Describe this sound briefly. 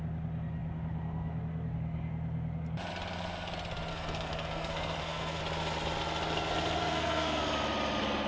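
Diesel engine of a tracked M109 Paladin self-propelled howitzer running steadily.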